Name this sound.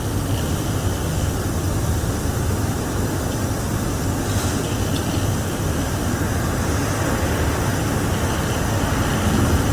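room tone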